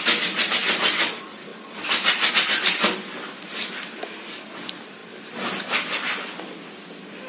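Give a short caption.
A wet shirt being scrubbed by hand on a tiled floor.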